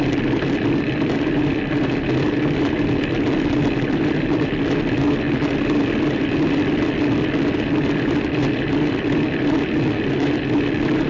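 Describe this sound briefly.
Steady, unbroken rush of wind and road noise from a bicycle riding uphill, picked up by a bike-mounted camera's microphone.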